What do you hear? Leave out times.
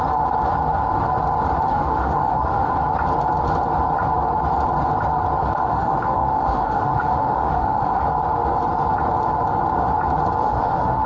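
Class 07 Ruston & Hornsby diesel shunter's engine running steadily under load, heard close up from the front buffer beam, with a strong steady mid-pitched drone.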